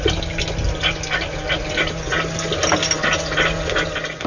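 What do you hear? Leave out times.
A boat's livewell pump running, water gushing and splashing into the livewell as it fills over a steady motor hum.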